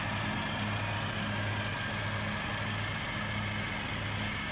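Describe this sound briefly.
John Deere riding lawn tractor's engine running steadily as the tractor drives past close by.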